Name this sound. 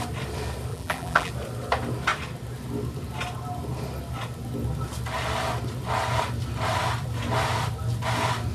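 hair washing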